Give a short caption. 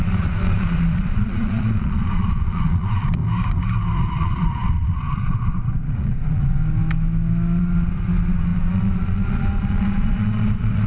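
Abarth 500 EVO2 hillclimb car's engine running hard at speed, recorded onboard.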